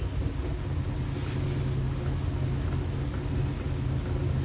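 Room air cooler's fan and motor running steadily: an even rushing of air over a low motor hum, with a brief soft hiss about one and a half seconds in.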